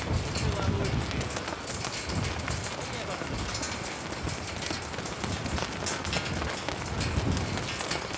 Porto, west corner of the city, at the pier - flag pole drummers
a row of flag poles trembling in the wind. steel cables drum on the poles. flags flap fiercely. person talking on the phone.